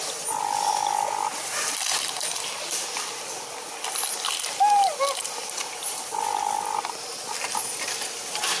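Outdoor wildlife calls: a buzzing, steady-pitched call about a second long, heard twice, with scattered sharp clicks and a short falling squeak near the middle. The loudest moment is a sharp click about one and a half seconds in.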